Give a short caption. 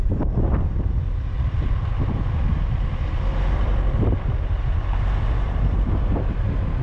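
Moving road vehicle heard from on board: a steady low rumble of engine and tyre road noise, with a few short knocks from bumps in the road.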